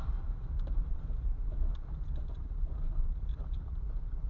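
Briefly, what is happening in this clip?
Car driving on the road: a steady low rumble of engine and tyre noise.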